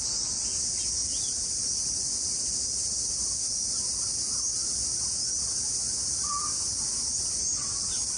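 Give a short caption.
Steady, high-pitched drone of insects.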